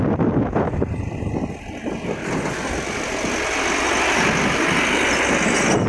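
Low rumble of road and wind noise from a moving vehicle. A rushing hiss builds from about two and a half seconds in and cuts off sharply near the end as a pickup truck passes close alongside.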